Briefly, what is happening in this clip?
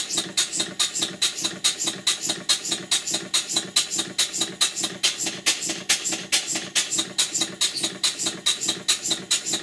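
Stuart 5A model steam engine running on compressed air.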